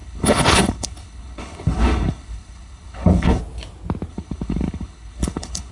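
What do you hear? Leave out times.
Handling noise from a Balenciaga Triple S sneaker being picked up and turned on a tabletop: scattered light knocks and clicks with brief rustling scrapes.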